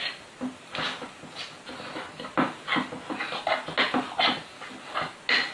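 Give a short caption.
Thick cookie batter being stirred by hand in a glass mixing bowl.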